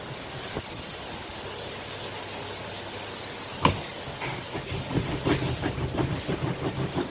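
Green plastic hand citrus juicer in use on limes: about three and a half seconds in, one sharp plastic knock as the press lid comes down onto the reamer, then a quick, uneven run of creaking and rubbing as the lime is pressed and twisted. A steady hiss underlies it.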